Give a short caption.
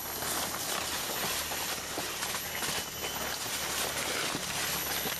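Footsteps and brushing through dense forest undergrowth: leaves and stems swishing and crackling against the person carrying the camera, over a steady low hum.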